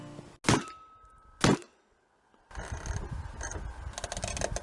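Two sharp cracks about a second apart, the reports of a pellet air rifle. Then a run of small clicks and scraping as a screwdriver turns the rifle scope's adjustment screw, with the end of an acoustic guitar tune fading out at the very start.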